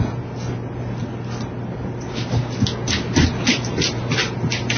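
Coonhound moving about on a hard vinyl floor, its nails and paws making light, irregular clicks and taps, a few a second, starting about two seconds in.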